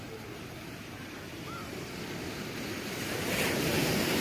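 Sea waves washing onto a sandy beach, swelling to a wave breaking loudest near the end.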